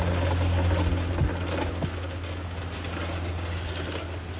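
Small seated scooter's motor humming steadily, fading as it rides away, with a single knock about a second in.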